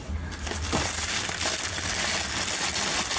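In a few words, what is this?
plastic wrapping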